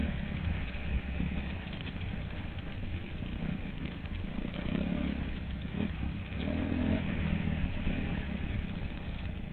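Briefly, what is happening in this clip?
Dirt bike engine running as the bike rides along a rough trail.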